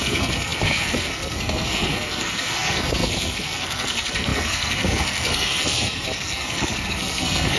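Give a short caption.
Mil Mi-17 helicopter running on the ground with its rotor turning: a steady rushing turbine and rotor noise with a thin, high turbine whine.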